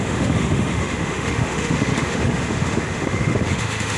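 Honda Scoopy motor scooter riding along, its small engine running under a loud, fluttering rumble of wind buffeting the microphone.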